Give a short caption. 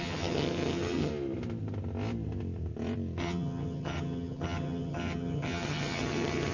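Motorcycle engine revved repeatedly, its pitch sweeping up and falling back several times.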